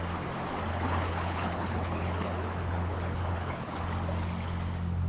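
Sea surf and wind, an even rushing wash that swells and eases, over a steady low hum.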